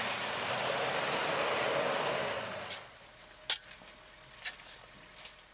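Ford pickup's engine revving under load as it pulls a frozen utility pole out of the ice, with a loud rushing, scraping noise for about three seconds. The noise then dies away and four sharp knocks follow.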